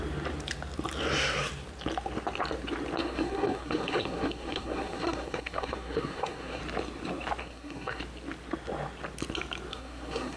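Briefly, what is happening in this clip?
Close-miked chewing of rice and hamburger: a steady run of small wet mouth clicks and soft crunches.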